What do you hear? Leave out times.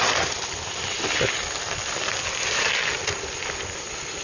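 Mountain bike tyres rolling over a dirt-and-gravel pump track, with scattered clicks and a few short gritty scrapes as riders pass.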